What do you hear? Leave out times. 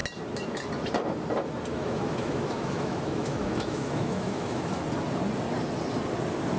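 A metal wok spatula knocking and scraping against a wok as fried rice is scraped out onto a plate.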